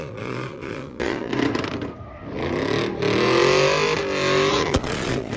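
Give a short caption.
Lowered Chevrolet Silverado pickup doing a burnout, its engine revving hard.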